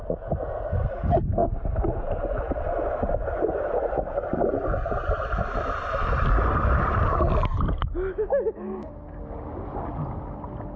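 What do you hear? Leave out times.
Swimming-pool water sloshing and gurgling around a camera at the waterline, which goes under the surface so the sound turns muffled and bubbly.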